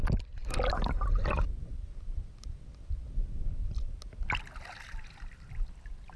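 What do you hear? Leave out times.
Lake water splashing and sloshing against a waterproof GoPro housing at the surface.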